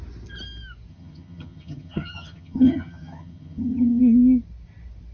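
Young kittens mewing: thin, high-pitched mews that fall in pitch, one about half a second in and more around two to three seconds in. Near the end a person hums one low steady note for under a second, the loudest sound here.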